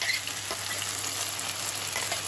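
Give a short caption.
A ground paste sizzling as it fries in hot oil and butter in a nonstick wok, stirred with a nylon spatula that scrapes and knocks against the pan now and then. The sizzle eases a little as the paste fries.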